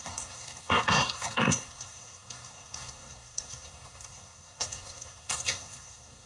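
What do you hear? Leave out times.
Spam slices frying in shallow oil in a nonstick skillet: a faint steady sizzle broken by irregular sharp pops and crackles of spattering oil.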